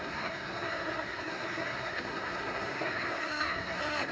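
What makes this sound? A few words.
quadcopter drone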